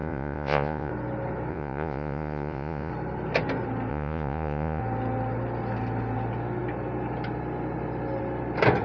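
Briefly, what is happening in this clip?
Hitachi wheeled excavator's diesel engine running steadily as the machine digs.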